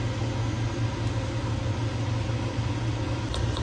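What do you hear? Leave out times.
Steady low hum.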